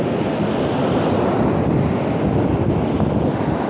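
Ocean surf washing onto the beach, with wind buffeting the microphone in an uneven low rumble.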